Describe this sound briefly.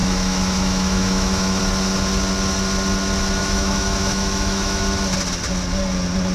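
Onboard sound of an IndyCar's Honda 2.2-litre twin-turbo V6 running flat out in top gear.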